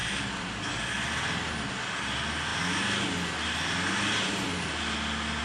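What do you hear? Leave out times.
Mazda BT-50's 2.5-litre four-cylinder turbo diesel engine being revved up and down repeatedly from idle, with a rising and falling note over and over.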